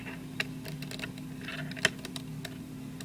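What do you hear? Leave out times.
Plastic Lego Bionicle parts clicking and rattling as they are handled and snapped together.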